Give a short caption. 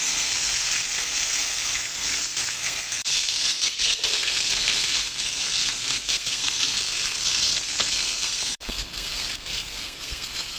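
Diced chicken and chopped ingredients sizzling in hot oil in a frying pan.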